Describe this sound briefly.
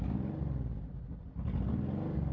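2003 Honda VTX1800's 1,795 cc V-twin idling steadily.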